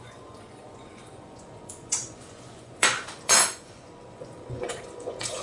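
A few short scrapes of a metal spoon against a porcelain cup of cornstarch slurry. From about four and a half seconds in, the slurry pours and splashes into a pot of sauce.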